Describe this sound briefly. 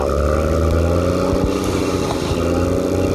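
A machine engine running steadily with a low rumble, its pitch drifting slightly up and down.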